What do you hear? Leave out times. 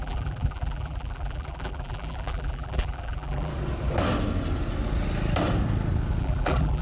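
Diesel dump truck engine running steadily while its raised tipper bed unloads soil.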